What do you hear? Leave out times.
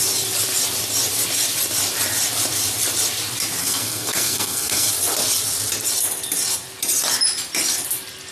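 Sugar syrup with tamarind water bubbling and sizzling in a metal kadai, stirred with a metal spoon that clicks and scrapes against the pan; the syrup is boiling down and thickening.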